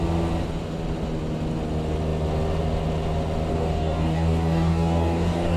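Vespa PS 150 scooter's two-stroke single-cylinder engine running under way in third gear, a steady note that dips briefly about half a second in and then holds.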